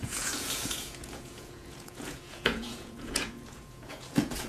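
A cardboard shipping box being opened by hand: rustling and scraping of cardboard and packing, with a few short knocks, the sharpest near the middle and near the end.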